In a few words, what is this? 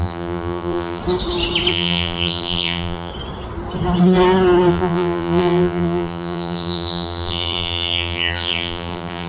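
insect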